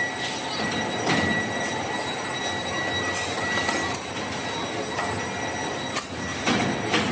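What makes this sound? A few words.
factory machinery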